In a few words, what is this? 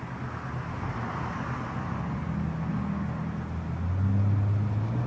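engine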